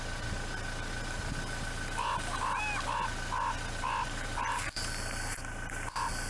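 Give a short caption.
Common ravens calling.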